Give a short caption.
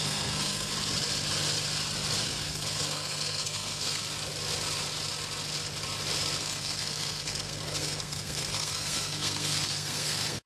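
Steel screws running through an automatic multihead weighing machine.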